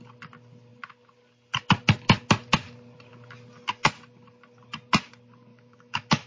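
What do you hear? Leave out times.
Manual push-down vegetable chopper dicing hard raw carrot.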